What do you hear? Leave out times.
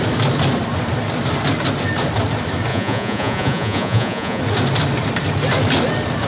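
Miniature train heard from on board: a loud, steady rumble of the locomotive and cars with rapid clicks of the wheels over the rail joints.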